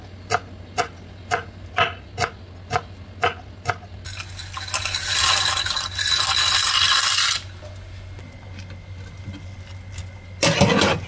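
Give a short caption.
Santoku-style knife dicing onion on a wooden cutting board.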